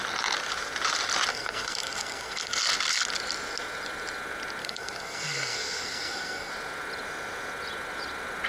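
Plastic protein bar wrapper crinkling and being torn open in a quick run of short rustles and clicks, loudest about two and a half seconds in.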